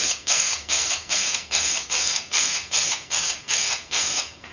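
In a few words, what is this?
spray paint can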